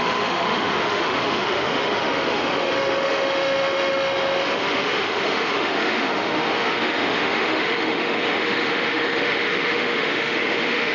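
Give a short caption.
Empty grain hopper wagons rolling past at close range: a steady rumble and clatter of steel wheels on the rails, with faint ringing tones from the wheels coming and going.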